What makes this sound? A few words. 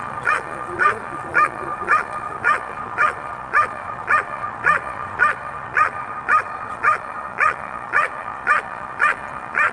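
dog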